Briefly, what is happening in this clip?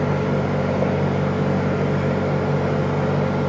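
Computer keyboard keystrokes typing a Wi-Fi password, in two short spells of clicks separated by a pause. A steady low hum runs underneath.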